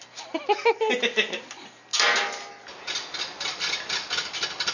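A man's wordless vocal sounds in the first half, loudest about two seconds in. After that comes a rapid, irregular clicking and rattling from a hand pallet jack moving a loaded pallet of boxes.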